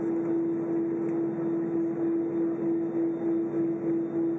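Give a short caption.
Airbus A320 engines at low power as heard in the cabin over the wing while taxiing.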